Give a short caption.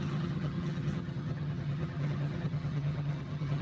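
Ducati S2R800's air-cooled 803 cc L-twin starting on the electric starter.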